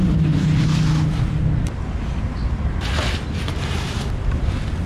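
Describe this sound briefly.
Wind buffeting the microphone.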